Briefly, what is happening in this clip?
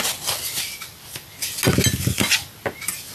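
Small hand tools being handled on a work table.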